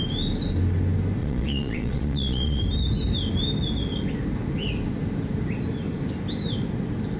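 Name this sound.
birds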